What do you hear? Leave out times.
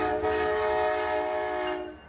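EMD F40PH diesel locomotives approaching and passing, their engines rumbling louder as they near.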